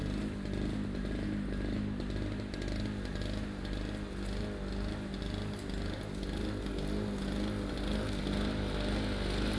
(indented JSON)
{
  "title": "cologne, oberlaender wall, friedenspark, rasen mähen",
  "date": "2008-06-20 14:22:00",
  "description": "städtische parkpflegearbeiten, vormittags\nsoundmap nrw:\nsocial ambiences/ listen to the people - in & outdoor nearfield recordings",
  "latitude": "50.92",
  "longitude": "6.97",
  "altitude": "52",
  "timezone": "Europe/Berlin"
}